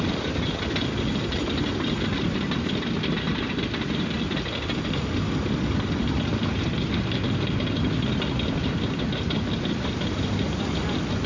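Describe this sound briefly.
Tractor engine running steadily as the tractor drives past, slowly fading as it moves away.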